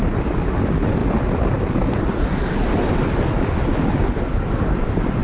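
Wind rushing over the camera microphone on a motorcycle travelling at expressway speed: a loud, steady low rumble that buries any engine note.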